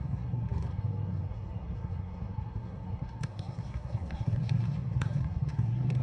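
Metal spoon stirring salt into lime juice in a small ceramic bowl, with light clinks and scrapes against the bowl from about halfway through. A steady low hum runs underneath.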